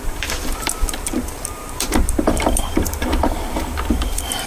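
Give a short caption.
Irregular light metal clinks and taps as a tool post is set down and positioned on a lathe's cross slide, some clicks with a brief ring.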